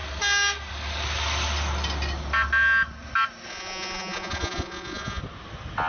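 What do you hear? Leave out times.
A line of tow trucks driving past, sounding their horns in repeated short blasts over a low rumble of truck engines.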